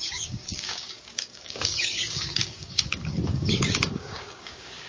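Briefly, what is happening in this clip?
Wind buffeting and crackling handling noise on a phone microphone held out on a selfie stick while riding.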